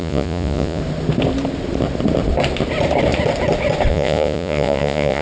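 Footsteps crunching through dry leaf litter and twigs on a forest floor, an irregular run of crackles that gets busier from about two seconds in, with faint distant voices underneath.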